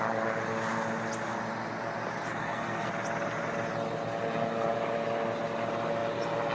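Presidential helicopter (Marine One) climbing away after lift-off: a steady rotor and engine drone with a few held tones.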